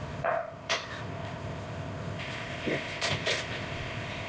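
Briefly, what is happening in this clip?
Kitchen clatter from containers and utensils being handled and set down on a counter. There are a few sharp knocks.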